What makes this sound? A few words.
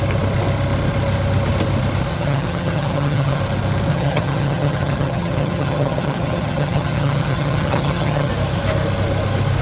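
boat engine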